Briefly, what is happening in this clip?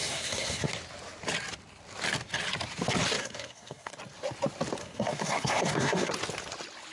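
Cardboard box being opened and tipped by hand: irregular rustling, scraping and knocks of the cardboard.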